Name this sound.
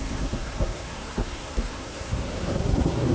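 thunderstorm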